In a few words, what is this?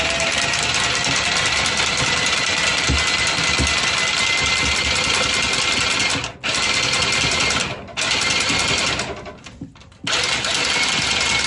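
power tool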